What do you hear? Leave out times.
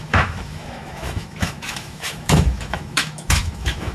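Power carpet stapler firing in quick runs of sharp clacks as stair carpet is fastened to the treads, with single knocks in between.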